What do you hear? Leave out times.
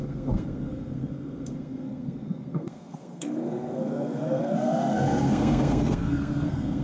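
Goodman furnace's draft inducer motor cycling on and off: it winds down.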